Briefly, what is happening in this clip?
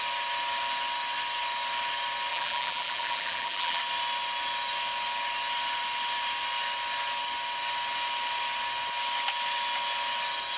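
Large bandsaw running and cutting through thick pine boards.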